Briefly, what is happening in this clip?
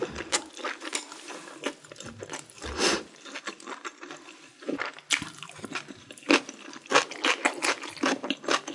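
Close-miked chewing of spicy stir-fried mala xiang guo with glass noodles and shrimp: a steady run of wet, sticky mouth clicks and smacks.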